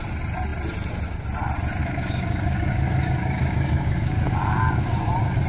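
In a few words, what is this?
diesel locomotive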